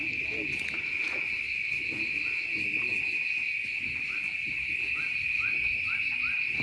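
Night insects keeping up a steady, high-pitched shrill buzz. In the second half a run of short rising chirps sounds over it.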